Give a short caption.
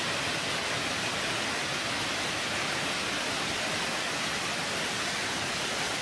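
Water jetting under pressure from a large dam outlet valve, a steady loud hiss.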